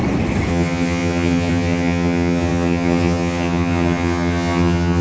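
Heavy diesel trucks running in roadside traffic: a steady, unbroken rumble.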